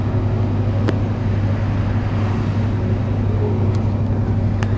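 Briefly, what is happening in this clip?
A steady low mechanical hum at an even level, with a few faint clicks spread through it.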